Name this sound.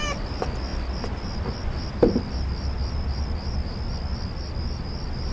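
cat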